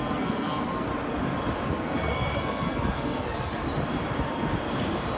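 N700A Shinkansen trainset starting to pull away from the platform: a steady rumble with a high electric whine from its traction motors that sets in about one and a half seconds in and rises slowly in pitch as it gathers speed.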